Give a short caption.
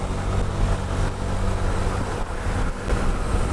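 125cc motorcycle engine running at steady road speed, easing and picking up a little, with wind rushing over the microphone.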